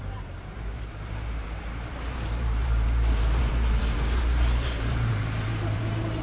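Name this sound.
traffic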